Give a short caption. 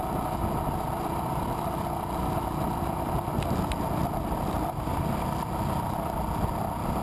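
Adventure motorcycle running steadily at cruising speed on a gravel road, with wind and road noise.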